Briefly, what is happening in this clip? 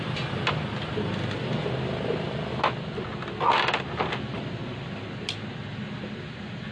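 Scattered clicks and knocks of electrical wire and pliers being handled, with a few short clusters of taps, over a steady low hum.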